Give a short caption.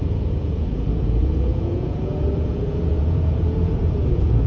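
Cabin of a Gillig Advantage transit bus under way: a steady engine and road rumble.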